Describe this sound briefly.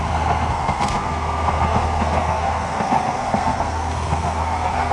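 Diesel railcar (KiHa 47) running in the distance.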